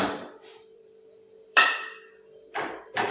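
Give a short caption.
Steel kitchen utensils knocking and clinking during roti making: a run of sharp knocks.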